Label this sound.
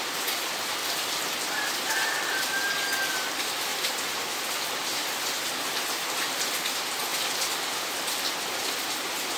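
rain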